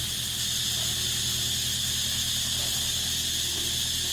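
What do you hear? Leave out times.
Diesel engine of a Komatsu hydraulic excavator running steadily as it digs, its note shifting now and then with load, with a few knocks.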